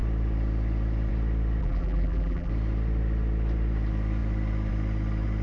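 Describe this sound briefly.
John Deere 1025R compact tractor's three-cylinder diesel engine running at a steady speed, with a few short clanks over it.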